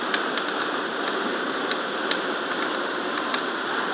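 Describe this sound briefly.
R179 subway car running on elevated track, heard from inside the rear car: a steady rumble and hiss, with a few light clicks.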